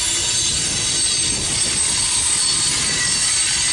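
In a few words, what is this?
freight train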